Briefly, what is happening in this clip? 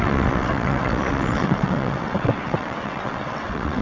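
Diesel lorry engine running steadily at low revs, with birds chirping and whistling over it.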